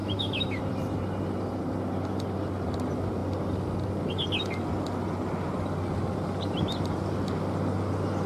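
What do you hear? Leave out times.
ATR 72-600 turboprop droning steadily on its landing approach, a low, even propeller hum.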